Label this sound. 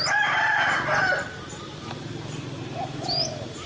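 rooster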